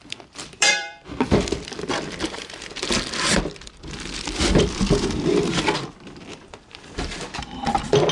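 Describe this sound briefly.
Cardboard box and plastic wrap rustling and scraping as the cart's metal mesh tiers are lifted out of the packaging.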